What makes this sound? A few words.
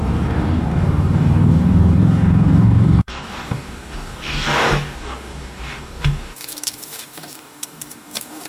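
book pages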